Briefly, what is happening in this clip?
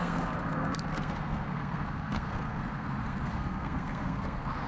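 Road traffic heard from a bicycle.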